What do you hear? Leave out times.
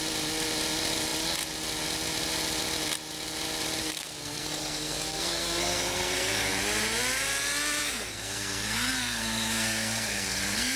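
Kyosho Nitro Blizzard's small .11 nitro engine running.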